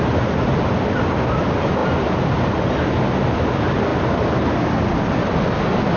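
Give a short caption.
River water rushing in a steady, even hiss.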